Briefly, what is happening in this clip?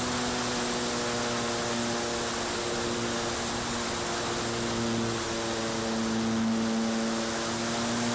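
Electric motor and propeller of a Graupner Cherry II glider running with a steady hum.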